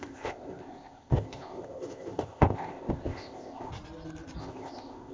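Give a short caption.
A hand working at the centre of a bass loudspeaker cone, around its voice coil.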